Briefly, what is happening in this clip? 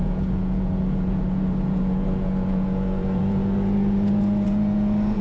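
Toyota MR2 engine pulling under load, heard from inside the cabin at speed on a track, with road and wind noise underneath.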